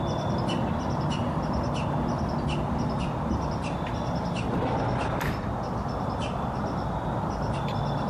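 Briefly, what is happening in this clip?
Outdoor background: a steady low rumble of distant traffic.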